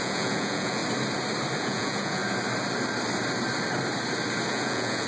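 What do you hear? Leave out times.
Oilfield mud dewatering plant running: steady machinery noise from the shaker screen unit mixed with water gushing from a discharge pipe into a tank.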